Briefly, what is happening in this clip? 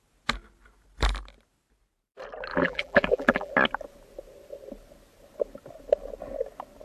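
Muffled underwater sound from a camera held under creek water: churning, gurgling water with a few sharp knocks and scrapes.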